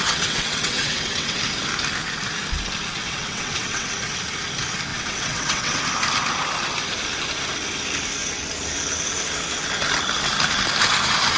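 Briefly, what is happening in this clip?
Plarail Tobu 70090 series (TH Liner) battery-powered toy train running on plastic track: its small motor whirring and its wheels running on the rails.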